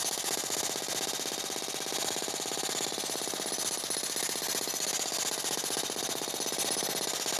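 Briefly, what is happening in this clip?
Corded electric demolition hammer (breaker) running continuously, its chisel bit pounding into rock in a rapid, steady hammering.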